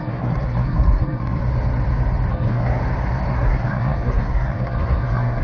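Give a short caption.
Diesel semi-truck engine idling with a low, steady drone.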